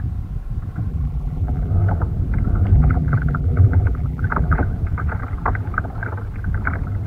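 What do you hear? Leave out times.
Choppy water slapping and splashing against the hull of a pedal kayak under way, many small irregular splashes, over a low rumble of wind on the microphone.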